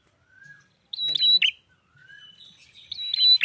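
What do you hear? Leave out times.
Caged ashy tailorbird (prenjak) singing loudly.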